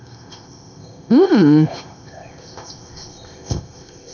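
A short voiced sound, about a second in, that rises and then falls in pitch and ends on a brief low held note. A few faint clicks come later.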